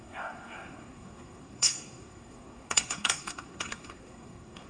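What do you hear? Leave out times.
Scattered metallic clicks and clinks from a stopped braiding machine's mechanism being handled.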